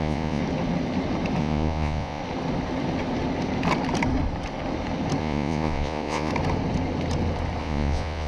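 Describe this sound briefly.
Motoland XR250 Enduro dirt bike being towed slowly over a gravel road.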